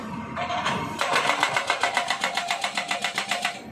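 Hydraulic rock breaker on a Kobelco SK200 excavator hammering rock: a fast, even run of blows, about ten a second, starts about a second in and stops just before the end, over the excavator's running diesel engine.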